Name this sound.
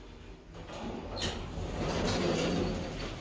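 elevator door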